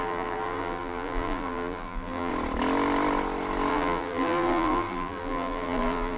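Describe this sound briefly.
KTM off-road motorcycle engine running under load, its pitch rising and falling again and again with the throttle, with a few sharp knocks.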